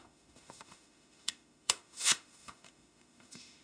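Hands handling Pokémon trading cards and a card sleeve: two sharp snaps about halfway through, then a short sliding swish, like a card being slipped into a sleeve.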